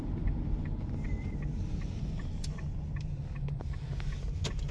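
Steady low rumble of a moving car, engine and road noise heard from inside the cabin, with a few faint clicks.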